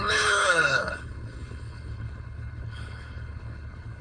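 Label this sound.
human voice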